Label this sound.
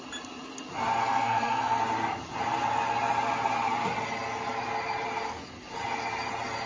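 CNC mill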